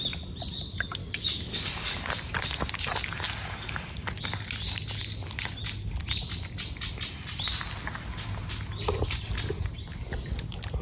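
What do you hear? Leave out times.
Cats eating from plastic bowls.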